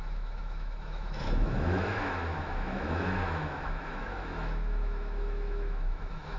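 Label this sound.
car engine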